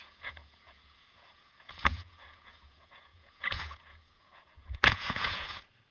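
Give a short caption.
Skis scraping and sliding on packed snow in two long noisy bursts, heard through a head-mounted action camera.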